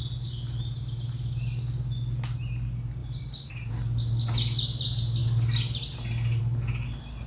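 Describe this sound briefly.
Songbirds singing in woodland, two bursts of quick repeated high notes, over a steady low hum, with a few faint clicks.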